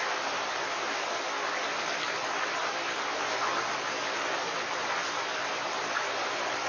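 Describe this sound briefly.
A shallow, rocky stream flowing steadily, water rushing over and around stones.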